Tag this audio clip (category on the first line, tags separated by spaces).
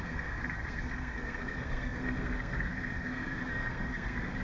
Soundscapes > Nature
data-to-sound modified-soundscape nature phenological-recording weather-data